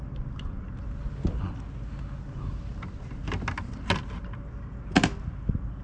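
Steady low rumble of wind and water, with scattered sharp clicks and knocks of rod, reel and gear being handled in a kayak. The knocks bunch together past the middle and the loudest comes near the end.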